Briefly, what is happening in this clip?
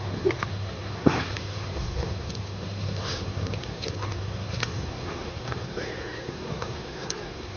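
Small dog chewing and licking a mouthful of sticky peanut butter: faint, irregular wet smacks and clicks of its tongue and jaws.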